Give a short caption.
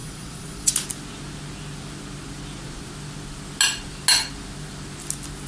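Metal spoon clinking against a glass bowl of diced pizza topping: a few light taps.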